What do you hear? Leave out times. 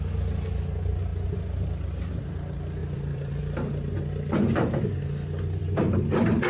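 A nearby engine running steadily at an even low pitch.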